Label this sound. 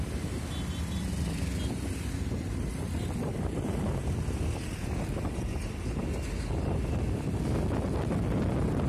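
wind noise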